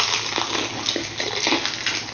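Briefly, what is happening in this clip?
Crunching of the crispy batter on Korean fried chicken as a man bites into a sauce-coated piece and chews it, a run of irregular sharp crackles.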